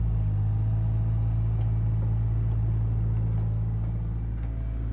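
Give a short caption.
SANY SY35U mini excavator's diesel engine running steadily under working load, its drone swelling and easing as the boom and bucket work.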